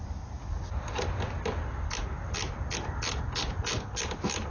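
Ratchet wrench clicking as the 10 mm nut holding a ground wire on the car battery terminal is tightened down, in even strokes of about three clicks a second. The clicks start faint and turn sharp about two seconds in.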